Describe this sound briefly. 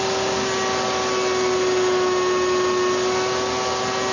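Shop vac running with a steady motor whine.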